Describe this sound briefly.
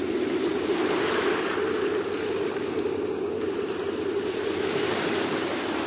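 Sea waves washing onto a sandy shore: a steady rush of surf.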